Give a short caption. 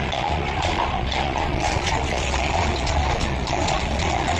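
Horses' hooves clip-clopping at a walk.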